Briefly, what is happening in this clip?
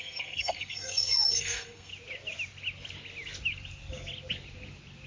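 Ducklings peeping.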